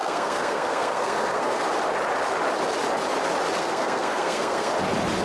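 Wind rushing over the microphone mixed with the wash of choppy lake water from a moving boat. A low rumble joins in near the end.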